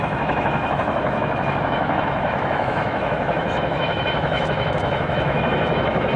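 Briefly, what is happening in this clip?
Kawasaki-Boeing CH-47J Chinook tandem-rotor helicopter flying overhead with a water bucket slung beneath, its two rotors chopping steadily over the high whine of its twin turboshaft engines. The sound stays loud and even throughout.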